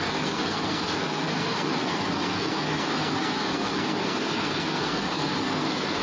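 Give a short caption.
Steady rushing noise, even and unbroken.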